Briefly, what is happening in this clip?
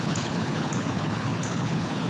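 Steady rush of flowing creek water near a small waterfall.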